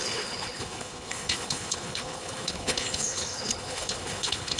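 Scattered sharp clicks and ticks at irregular intervals, a few in quick pairs. Twice a faint high whistled note drops in pitch and then holds.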